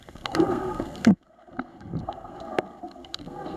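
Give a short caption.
Muffled underwater water noise on a waterproof camera's microphone.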